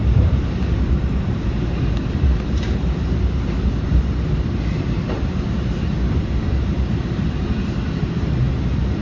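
Subway train running along the track, heard from inside the car: a steady rumble of wheels on rail with a few faint clicks.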